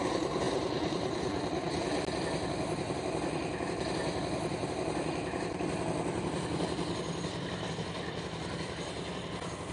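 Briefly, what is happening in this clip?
Mahindra Loadking Optimo tipper truck's diesel engine running while the hydraulic hoist raises the dump bed and a load of M sand slides out.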